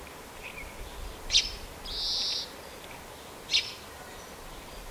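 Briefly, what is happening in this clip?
Small wild birds calling.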